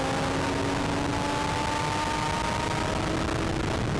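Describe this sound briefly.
Triumph Daytona 675's three-cylinder engine heard on board under hard acceleration.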